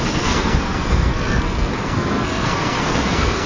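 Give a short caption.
Small waves breaking and washing up the beach, a steady rushing, with wind rumbling on the microphone.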